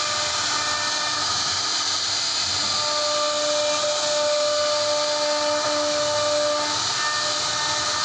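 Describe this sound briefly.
CNC router spindle carving a relief pattern into a wooden panel: a steady high hiss from the spindle and cutter, with a whistling tone that comes and goes as the bit works through the wood.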